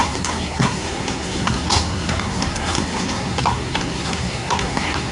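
Hooves of several polo horses clip-clopping unevenly on concrete as they are led at a walk, over a steady low hum.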